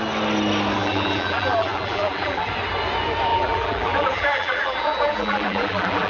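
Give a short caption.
Embraer T-27 Tucano turboprop flying past overhead.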